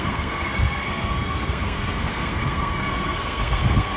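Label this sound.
jet engine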